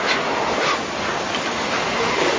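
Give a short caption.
Loaded freight wagons of a pulp train rolling past close by. Steel wheels rumble and rattle on the rail.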